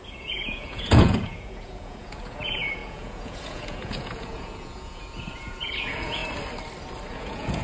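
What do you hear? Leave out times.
Traxxas TRX-4 scale RC crawler working slowly over rocks.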